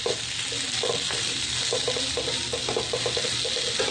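Soya chunks and boiled raw jackfruit pieces sizzling as they fry in oil in an aluminium pot, while a steel spatula stirs and scrapes against the pot, with a quick run of taps about two to three seconds in.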